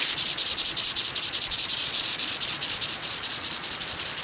Sound of a cerambycidae bug (insect) São Sebastião da Grama - SP, Brasil - Sound of a cerambycidae bug (insect)
The cerabycidae is a insect who cut green and fresh branches in the top of trees to use it wood as food for it larvae.
São Paulo, Região Sudeste, Brasil, 22 February 2022